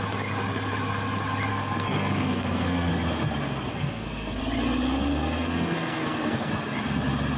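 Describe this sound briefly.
Caterpillar D6R XL crawler bulldozer's diesel engine running under load as the dozer pushes soil with its blade.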